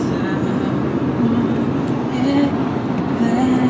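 A steady low rumbling noise, with a voice faintly holding a few low notes in the middle and again near the end.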